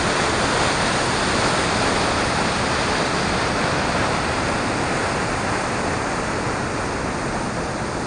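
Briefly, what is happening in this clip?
Edessa waterfall.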